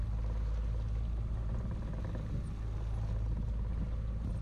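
Boat's outboard motor running steadily under way, a constant low rumble with the rush of water and air over it.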